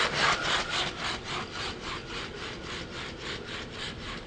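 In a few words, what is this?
scraping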